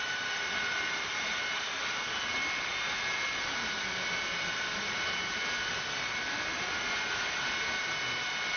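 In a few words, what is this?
belt sander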